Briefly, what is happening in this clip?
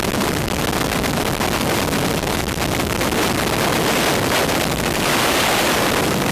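Wind noise in skydiving freefall: a loud, steady rush of air blasting across the camera's microphone.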